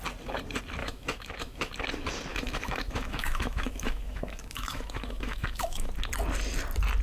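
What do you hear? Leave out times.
Close-miked chewing and crunching of fried pakoras soaked in green chutney, with bites and a dense, irregular run of crunchy clicks.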